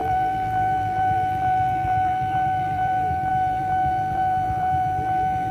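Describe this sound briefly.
Railway level-crossing warning alarm sounding: one steady high tone pulsing in an even rhythm, warning of an approaching commuter train. Road traffic rumbles underneath.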